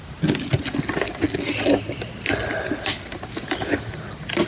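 Fingers picking and scratching at the plastic shrink wrap on a Pokémon trading card tin, crinkling and crackling, with sharp clicks of fingernails on the wrap and tin, the loudest about three seconds in and near the end. It starts about half a second in.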